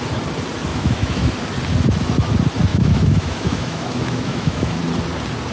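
Low, irregular rumbling and bumping on a phone microphone outdoors, strongest between about one and a half and three seconds in.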